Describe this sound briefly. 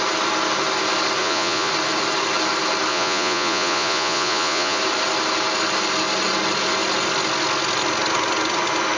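Metal lathe running while a single-point tool faces a cast iron workpiece: a steady machining noise with a hum of fixed tones.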